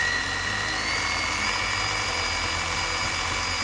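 Bosch GBH 8-45 D rotary hammer's electric motor running free with a steady whine, stepping up in speed about a second in and then holding.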